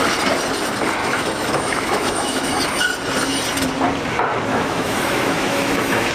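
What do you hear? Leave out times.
Volvo EC750E excavator and A60H articulated hauler working: heavy machinery running with a continuous clatter of knocks and scraping, and short squeals now and then.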